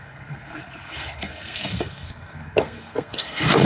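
Handling noise as a package is picked up: scattered light knocks and rustling, with a louder rustle near the end.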